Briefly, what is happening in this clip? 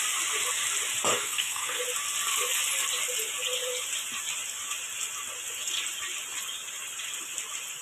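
Diced potatoes sizzling in hot oil in a steel kadhai. The sizzle slowly dies down.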